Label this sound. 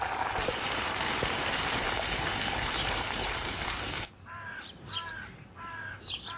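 sizzling food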